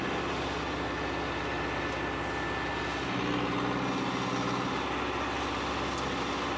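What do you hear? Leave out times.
Modified, turbocharged Hindustan 60 tractor diesel engine running steadily.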